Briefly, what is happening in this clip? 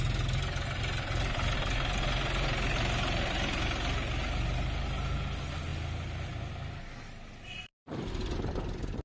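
John Deere 5050D tractor's three-cylinder diesel engine running under load as it pulls a trailer loaded with mud.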